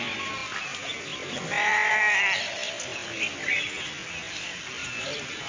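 A single loud, wavering bleat about two seconds in, lasting under a second, over faint background noise.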